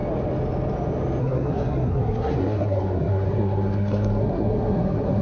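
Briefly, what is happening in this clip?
Interior sound of a Volvo B7TL double-decker bus under way: a steady diesel engine drone with running rattle.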